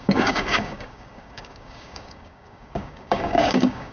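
A small hand trowel scraping and scooping potting soil into a ceramic planter: two short bursts of gritty scraping with sharp clicks, about three seconds apart.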